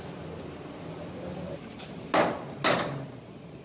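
Two sharp knocks about half a second apart, over low room noise.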